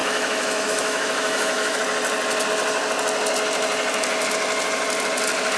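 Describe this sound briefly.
LGB G-scale F7 A model diesel locomotive running with a freight train: a steady whirring of its electric motor and gears mixed with the rolling of metal wheels on the track.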